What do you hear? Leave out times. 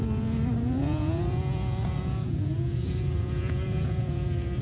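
1000cc grasstrack sidecar outfits racing, their engines running hard under a dense rumble.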